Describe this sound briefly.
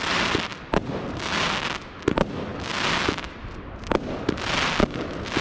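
Pyroworx 'Rapture' 80-shot, 25 mm firework barrage cake firing.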